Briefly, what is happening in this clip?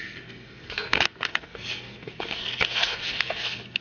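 Pencil scratching across sheet aluminium while tracing outlines.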